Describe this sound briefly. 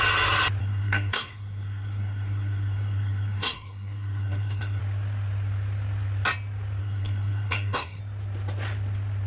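Two hammer blows on a steel centre punch marking a steel foot plate.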